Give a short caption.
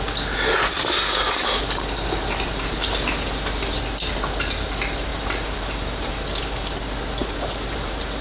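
Close-miked mouth sounds of a man eating a hot spoonful of pepperoni-pizza pie filling.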